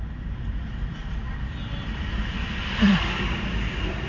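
Road vehicle driving through city traffic: a steady low rumble of engine and road noise, with one brief louder sound about two and a half seconds in.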